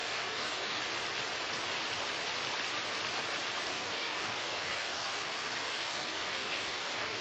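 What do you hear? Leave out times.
Steady rush of water running along an indoor water channel.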